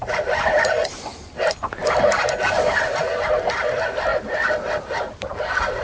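Spinning reel being cranked to bring in a hooked fish: a steady whirring gear hum that stops briefly several times as the winding pauses, with a few light clicks.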